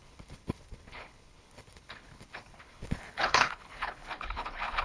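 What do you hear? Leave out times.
Hands handling a small RC car and its clear plastic packaging tray.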